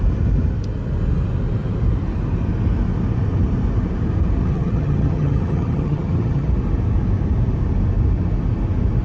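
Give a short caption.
Steady outdoor noise in the rain: a low, irregular rumble of wind buffeting the microphone, with a fainter hiss above it.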